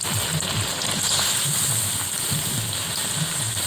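Par-boiled potato fingers deep-frying in hot refined oil over medium heat, the oil sizzling and crackling steadily through their first fry. A few faint clicks are heard as a wire skimmer moves through the oil.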